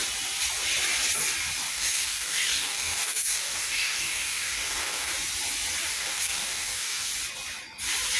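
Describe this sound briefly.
Swissmex backpack pressure sprayer hissing steadily as disinfectant mist comes from its wand nozzle.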